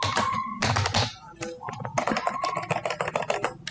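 Computer keyboard being typed on: irregular runs of quick key clicks with a short pause about one and a half seconds in, then a denser run of keystrokes.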